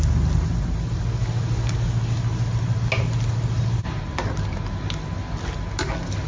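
Coconut-milk broth bubbling in a wok as it is stirred, with three sharp clicks of the utensil against the pan. A low hum underneath fades out about halfway through.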